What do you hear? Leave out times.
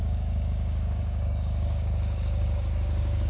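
Yamaha T-max 500 scooter's parallel-twin engine idling steadily through an aftermarket exhaust silencer.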